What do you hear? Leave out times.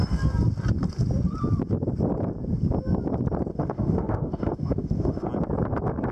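Wind buffeting the microphone, with scattered knocks and bumps as children climb into a kayak from a dock.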